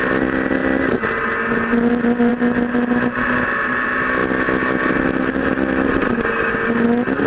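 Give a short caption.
Peugeot 208 R2 rally car's four-cylinder engine, heard from inside the cabin, run hard at high revs: held near the top of the rev range, stepping through gear changes and dipping and picking up again when lifting for corners. Gravel rattles and pings against the underbody throughout.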